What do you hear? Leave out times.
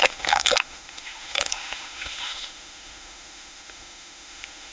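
Sea water lapping and sloshing against an action camera's waterproof housing at the surface.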